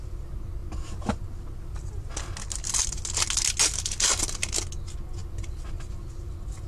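Foil wrapper of a hockey trading-card pack crinkling and being torn open, with a cluster of sharp crackles about two and a half to four and a half seconds in.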